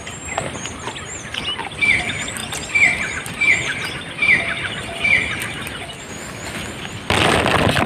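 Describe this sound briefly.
Small birds chirping repeatedly.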